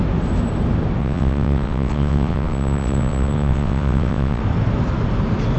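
Steady low rumble of city traffic and outdoor background noise, without any clear single event.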